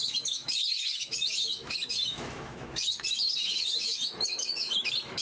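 Many lovebirds chattering together in a dense, continuous high-pitched chorus, easing briefly about two seconds in.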